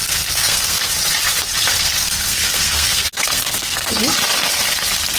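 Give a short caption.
Pieces of pindang tongkol (mackerel tuna) frying in hot oil in a frying pan, a steady sizzle.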